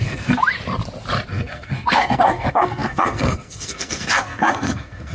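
Dog barking: a quick run of sharp barks from about two seconds in, after a short rising whine near the start.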